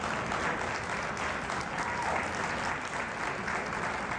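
A large crowd applauding steadily, a dense, continuous clatter of many hands clapping.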